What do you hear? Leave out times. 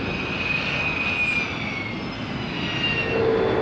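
Jet airliner's twin engines running as it passes low overhead.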